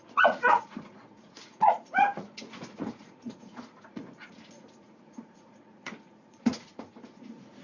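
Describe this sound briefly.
Blue heeler pup giving short, high yips and barks in bursts of two or three.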